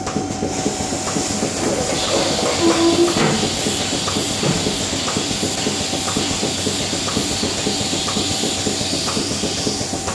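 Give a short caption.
Robotic milking machine running: a steady air hiss that swells and fades, over a steady hum and an even rhythm of sharp clicks.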